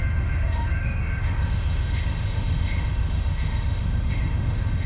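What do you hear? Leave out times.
Diesel locomotives passing, engines running with a loud, deep steady drone.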